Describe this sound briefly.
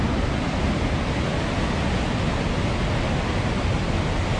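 Waterfall and white-water mountain torrent rushing steadily and loudly.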